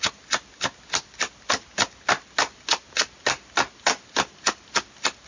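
Tarot cards being shuffled overhand: a steady run of crisp card clicks, about three and a half a second, as small packets drop from one hand onto the deck in the other.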